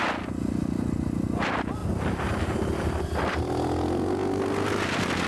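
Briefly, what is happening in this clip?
Dirt bike engine running under way on a rough trail, its pitch rising and falling as the throttle is worked.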